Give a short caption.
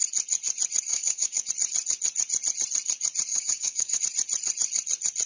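Crickets chirping.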